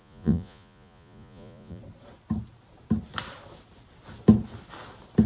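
Light, uneven taps of a small paintbrush dabbing acrylic paint onto a canvas, about eight soft knocks over a few seconds.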